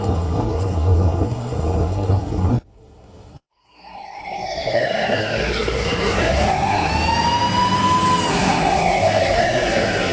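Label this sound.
siren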